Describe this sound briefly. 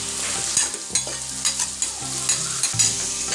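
Food frying in hot oil in a pan.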